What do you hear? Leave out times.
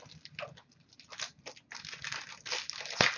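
Foil hockey card pack wrapper crinkling and tearing in the hands as the pack is opened, in irregular bursts.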